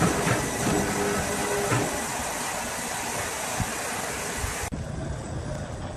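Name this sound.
chainsaw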